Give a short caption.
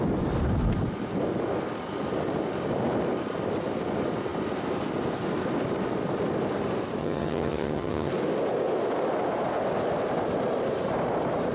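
Speedboat running at speed: a steady loud rush of engine, hull on water and wind.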